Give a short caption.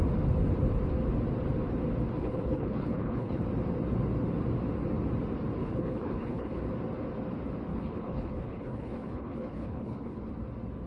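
Loud, even rumbling noise heard from inside a vehicle's cab, fading slowly.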